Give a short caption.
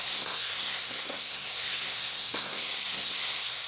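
Chopped tomatoes and green chillies sizzling loudly as they hit hot oil in a metal kadhai of frying potatoes over high heat, with a spatula stirring and scraping through the pan.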